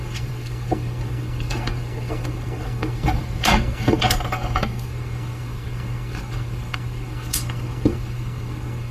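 Small clicks and knocks of a metal snowshoe binding being handled on a wooden workbench, with a louder clatter about three and a half seconds in as a pair of scissors is picked up off the bench. Near the end comes one sharp snip of the scissors. A steady low hum runs underneath.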